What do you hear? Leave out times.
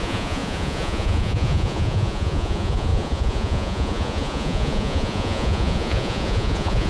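Ocean surf breaking and washing up a sandy beach, mixed with wind buffeting the microphone as a heavy low rumble.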